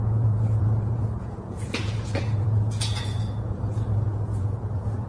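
A steady low hum, with a few light clicks or knocks about two to three seconds in.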